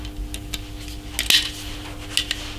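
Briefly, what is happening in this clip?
A few sharp metallic clicks and clacks from a Chiappa Little Badger .22 LR single-shot rifle being handled between shots.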